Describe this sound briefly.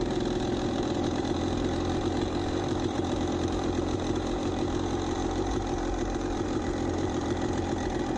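Dirt bike engine running while the bike rides a rough trail.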